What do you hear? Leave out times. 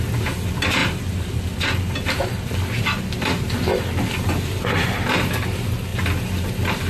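Silicone spatula stirring black beans and onions in a skillet.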